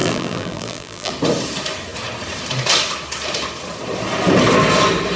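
A table being dragged across a hard floor, its legs scraping with a low grinding drone that starts about two-thirds of the way in. Before it, a few scattered knocks and rustles.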